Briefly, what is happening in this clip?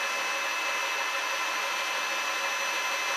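Harrison M250 lathe spindle and headstock gears running with a steady multi-toned whine while turning the workpiece.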